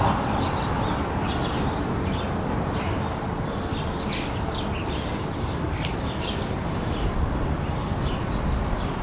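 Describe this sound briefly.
Small birds chirping repeatedly in short, high calls over steady outdoor background noise.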